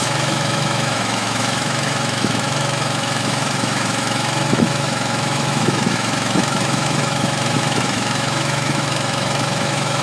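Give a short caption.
Kohler 25 hp gas engine of a small 25-cubic-foot feed mixer running steadily while the mixer turns over chopped hay.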